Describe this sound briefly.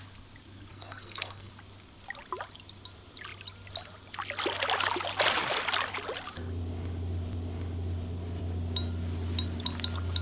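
Water splashing as a large hooked wels catfish thrashes at the surface next to the bank while it is played to the net.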